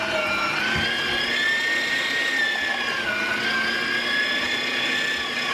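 Electric meat grinder running while grinding jalapeño peppers: a loud, steady motor whine whose pitch dips and rises slightly as the load changes.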